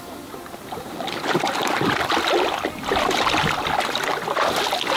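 Lake water sloshing and splashing around a small raft of floating logs as a person climbs onto it and shifts his weight, with a patter of small splashes and drips starting about a second in.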